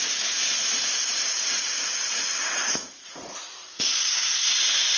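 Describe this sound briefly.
ArcCaptain Cut 55 ProLux plasma cutter at 45 amps cutting rust-scaled quarter-inch steel plate.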